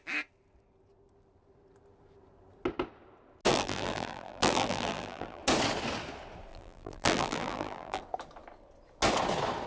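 A duck quacking a few times, then shotguns firing five loud shots about a second apart starting about three and a half seconds in, each shot dying away over about a second.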